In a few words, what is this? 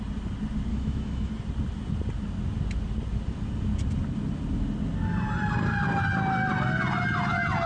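welding, siren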